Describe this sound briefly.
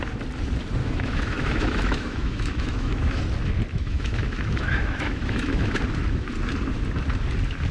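Mountain bike riding down a wet dirt singletrack. Steady wind rumble on the microphone, with tyre noise and the bike's knocks and rattles over bumps.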